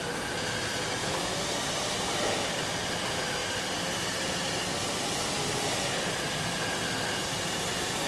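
Steady hissing from the robot's leg-extending mechanism, starting just after the beginning, as its telescoping legs slowly push its body upward.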